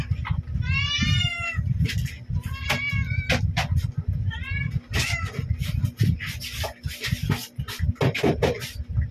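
Several cats meowing one after another at feeding time, a meow every second or two, with a few sharp clattering knocks near the end.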